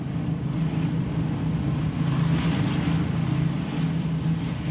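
Piston engines of a propeller aircraft running steadily, an even low drone with no change in pitch.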